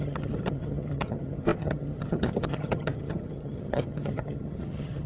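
Small clicks and knocks from a kayak and its gear rocking on the water, scattered irregularly over a low steady rumble of wind and water.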